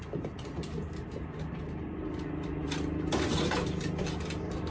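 Brittany spaniel's claws clicking and tapping irregularly on a wooden deck as it jumps and lands, with a brief louder scuffle about three and a half seconds in and a steady low hum underneath.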